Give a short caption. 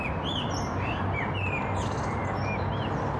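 Small birds chirping and calling over a steady background hiss.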